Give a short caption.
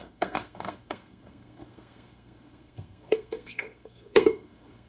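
Plastic film-developing tank being agitated by twisting its agitation rod back and forth.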